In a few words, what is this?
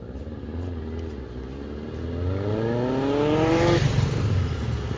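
road traffic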